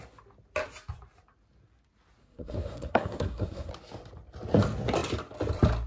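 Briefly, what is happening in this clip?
Hollow plastic toy pieces clicking and knocking as they are lifted out of a cardboard box and set down by hand, with cardboard scraping and plastic wrap crinkling. The noises come in irregular bursts with brief pauses between.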